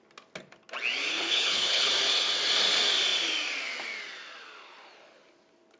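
Electric mixer beating cake batter: after a couple of light clicks, the motor starts suddenly about half a second in, runs steadily for a couple of seconds, then winds down with a falling pitch and fades out.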